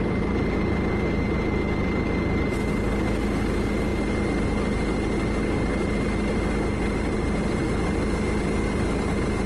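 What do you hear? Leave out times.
Rice combine harvester engine running steadily under load, with a constant high whine over a low, even drone.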